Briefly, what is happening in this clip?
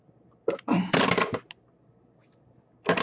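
Plastic packaging crinkling and rustling in irregular bursts with short pauses, as a foil blind-bag toy packet is opened and a small toy is unwrapped from its clear plastic.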